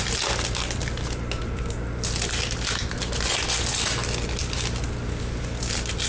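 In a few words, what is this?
pack wrapper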